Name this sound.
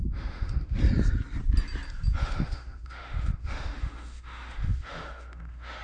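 breathing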